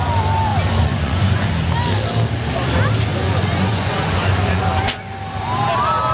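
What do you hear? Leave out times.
Several school bus engines running together in a demolition derby arena, a steady low drone under a dense rumble, with occasional sharp knocks from the buses hitting each other. People's voices and shouts sound over the engines.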